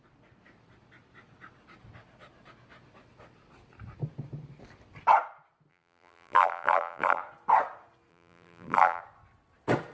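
A small dog panting quickly, then barking about six times at a GoDogGo automatic ball launcher while waiting for the ball. A faint steady whine runs under the barks, and near the end a single sharp snap as the launcher throws the ball.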